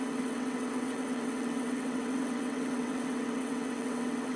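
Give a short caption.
Computer cooling fan and machine hum under heavy processing load while Excel's Solver runs its evolutionary search.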